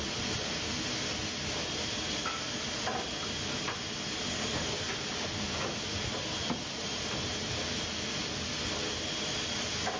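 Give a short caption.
KOCH UNIFLEX select.line CNC through-feed drilling machine running, a steady industrial hum of several tones.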